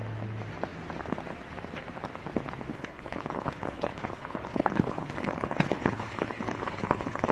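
Rain falling, with many sharp drop ticks that come thicker and louder toward the end.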